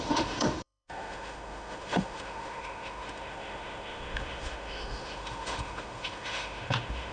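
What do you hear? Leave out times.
Racing harness hardware being handled: metal buckles and strap adjusters clicking and rattling as the webbing is pulled and fitted.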